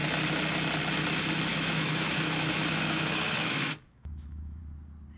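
Jigsaw sawing through a pine batten, a loud steady buzz of the blade stroking through the wood, which stops abruptly about three and a half seconds in.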